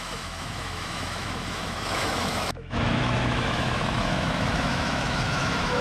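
Mitsubishi L200 pickup engine running under load as the truck churns through slush and snow, tyres throwing snow. The sound cuts out briefly a little under three seconds in, then comes back louder with a stronger engine note as the truck pushes through deep snow.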